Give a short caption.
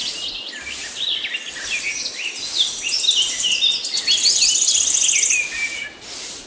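Flat bristle paintbrush scrubbing paint onto a rough cement surface in quick, repeated short strokes.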